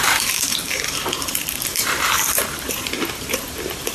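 A person chewing a mouthful of fried food, faint, with a soft crunch at the start and a few small crunches and clicks after.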